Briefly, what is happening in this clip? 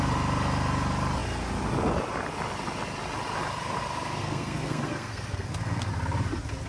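Red four-wheeler ATV's engine running as it is ridden.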